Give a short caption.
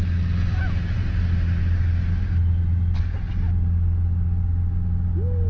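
Piston engine of a single-engine propeller aerobatic plane droning steadily, heard loud inside the cockpit during an aerobatic manoeuvre.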